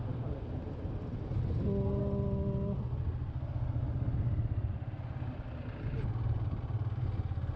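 Motorcycle engine running at low riding speed, heard from on board as a steady low rumble. A steady one-second tone sounds about one and a half seconds in.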